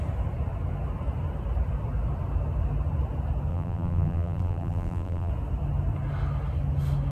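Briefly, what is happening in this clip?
A steady low rumble of background noise.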